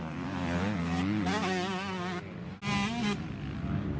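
Yamaha YZ125 two-stroke motocross bike revving hard around a dirt track, its engine note climbing and dropping over and over with throttle and gear changes, with a brief drop in level about three seconds in.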